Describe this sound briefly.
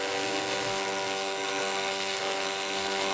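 AC TIG welding arc on aluminium buzzing from an HTP Invertig 221, with a hiss above the buzz.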